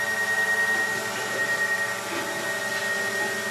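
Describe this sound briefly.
Small quadcopter drone hovering, its propellers giving a steady high whine made of several held tones. It swells slightly a couple of times.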